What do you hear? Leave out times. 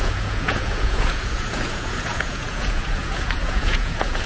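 Footsteps on a dirt woodland trail over steady outdoor background noise with a low rumble on the microphone.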